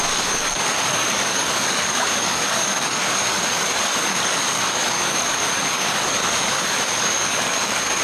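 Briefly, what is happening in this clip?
Rainforest stream rushing steadily over rocks.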